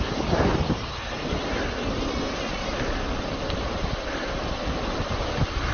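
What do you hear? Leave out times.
Wind buffeting the camera microphone and the tyres of a mountain bike rolling fast downhill on a lane.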